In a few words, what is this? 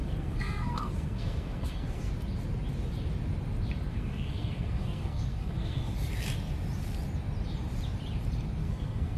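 animal call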